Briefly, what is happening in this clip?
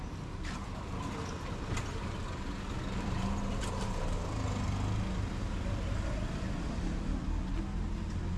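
Street traffic running past.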